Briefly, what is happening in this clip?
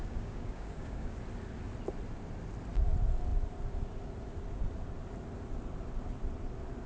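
Wind rumbling and buffeting on the microphone.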